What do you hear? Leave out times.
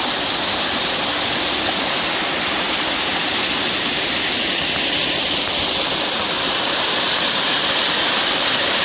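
Small waterfall and mountain stream rushing over granite rock in a steady, even roar of water.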